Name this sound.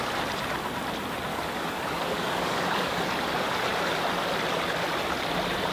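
outdoor ambience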